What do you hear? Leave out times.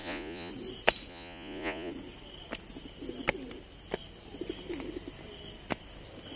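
A dove cooing in repeated low phrases over a steady high-pitched insect drone, with a few sharp clicks scattered through.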